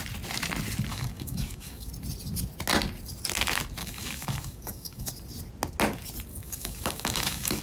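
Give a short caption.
Hands crushing and crumbling blocks of gym chalk and starch paste: irregular dry crunches and crackles with powdery crumbling between them.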